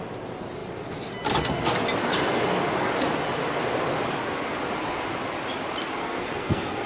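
Taipei Metro C381 train's doors opening with a sudden loud clunk about one and a half seconds in, followed by steady noise of the standing train and open platform.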